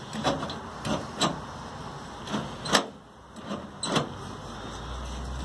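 Scattered clicks and light knocks of metal latch rods and their plastic retaining clips being worked loose inside an opened truck tailgate, about a dozen over several seconds. A low steady hum comes in about four and a half seconds in.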